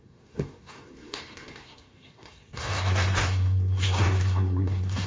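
A few light knocks, then from about three seconds in, masking tape being peeled off a truck cab's drip rail with a continuous crackle, over a steady low electrical hum.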